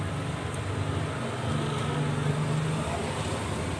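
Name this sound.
traffic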